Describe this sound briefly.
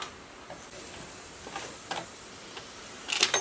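Socket wrench and extension bar clicking and clinking against metal as the bolts on a petrol generator's alternator end cover are undone, with scattered metal clinks of tools on the bench.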